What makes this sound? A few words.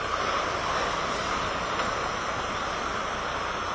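surf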